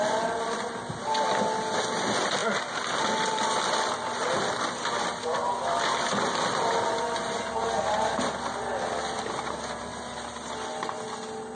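A plastic trash bag rustling and crackling as it is handled close by, with a few sharper crinkles. Indistinct voices sound in the background.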